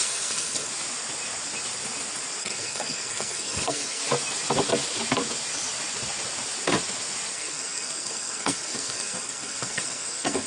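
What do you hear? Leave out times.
Steady high-pitched insect chorus, with scattered sharp knocks and clatters of bamboo poles being handled against a bamboo frame and ladder.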